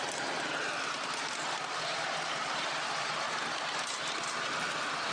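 Polly 5 5-inch gauge live steam locomotive running along the track: a steady rushing of steam and running gear with scattered light clicks.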